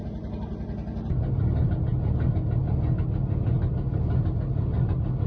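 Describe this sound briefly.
Fishing boat engine idling steadily, heard close to its exhaust pipe.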